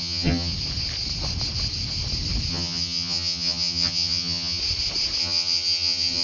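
Steady shrill chorus of cicadas with a fast, even pulsing buzz. Footsteps and rustling on a dirt path below it, with a brief low thump about half a second in.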